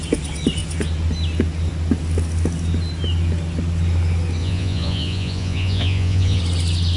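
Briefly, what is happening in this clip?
Small birds chirping on and off over a steady low hum.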